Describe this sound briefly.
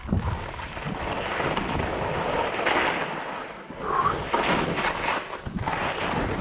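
Wind rumbling on an action camera's microphone, mixed with skis scraping and hissing over firm, wind-packed snow on a fast descent. The noise rises and falls in loudness throughout.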